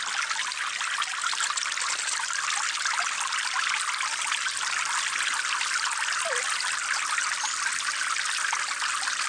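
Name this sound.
water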